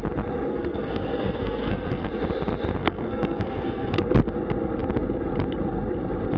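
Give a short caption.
Wind rushing over a Garmin VIRB action camera's microphone on a moving road bike, with a steady rumble of tyres on asphalt. Frequent sharp clicks and rattles run through it.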